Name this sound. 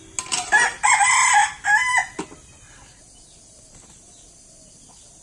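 rooster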